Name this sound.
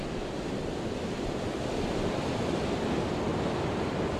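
ocean waves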